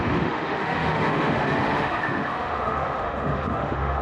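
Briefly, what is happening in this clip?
Express passenger train of ICF coaches behind a WAP4 electric locomotive passing close at speed, a loud steady rush of wheels running on the rails.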